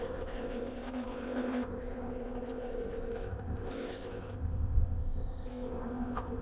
Niévroz, Rue Henri Jomain, bees in the Virginia creeper
A lot of bees on a summer day.
Niévroz, France, 4 July 2011